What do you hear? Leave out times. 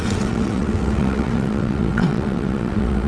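Steady low background hum.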